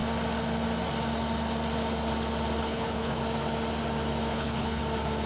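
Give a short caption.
Diesel engine of a Bobcat compact track loader running steadily as its forks lift a boulder, with a constant engine hum.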